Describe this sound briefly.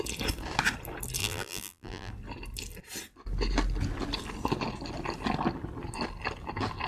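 Close-miked mouth sounds of slurping and chewing saucy spicy instant noodles: dense wet smacks and squelches. It drops out to silence a few times briefly.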